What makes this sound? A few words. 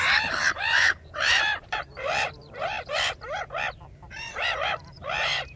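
gull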